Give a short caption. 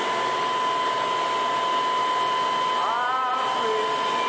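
Zipper monofilament extrusion machine running: a steady whir of motors and blower with a constant high whine.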